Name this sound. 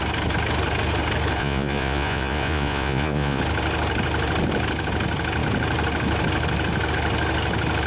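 tractor engine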